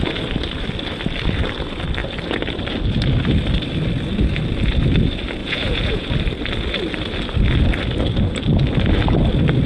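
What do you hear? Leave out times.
Bicycle rolling fast over a rough, leaf-covered dirt trail: tyres crunching on grit and the bike rattling.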